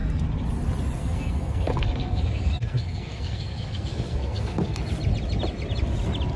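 Birds chirping in quick runs over a steady low outdoor rumble, with a single knock about four and a half seconds in.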